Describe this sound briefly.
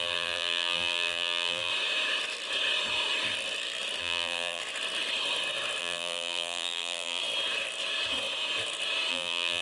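Electric hand mixer running at a steady whine, its two beaters whisking thick cream cheese in a glass bowl with a rattling, scraping texture.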